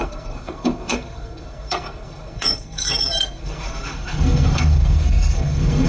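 Metal tools clinking against the stabilizer link hardware: a few light clicks, then a ringing metallic clink and several more rings in quick succession. About four and a half seconds in, a steady low rumble starts and stays louder than the clinks.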